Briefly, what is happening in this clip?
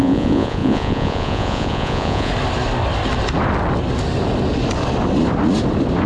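Enduro motorcycle engine running under load on a dirt trail, its revs rising and falling with the throttle, over steady road and wind noise.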